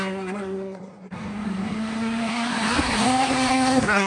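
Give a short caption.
Rally car engines at full throttle, climbing in pitch through the gears with short dips at each shift, in three passes that cut abruptly one into the next.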